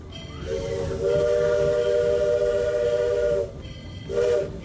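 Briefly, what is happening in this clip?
Chime steam whistle of Baldwin steam locomotive No. 40, several tones sounding together, blown long, long, short, long: the standard signal for a road crossing. A low rumble of the running locomotive lies beneath.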